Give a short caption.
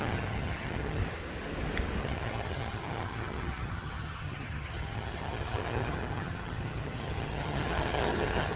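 Small waves breaking and washing up onto a sandy beach, in gentle swells, with wind buffeting the microphone.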